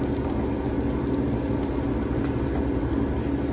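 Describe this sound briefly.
Steady kitchen hum and hiss with faint, scattered crackling from corned beef hash cooking on the stove.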